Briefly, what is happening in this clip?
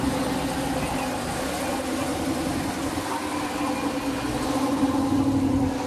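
Car engine running at a steady idle.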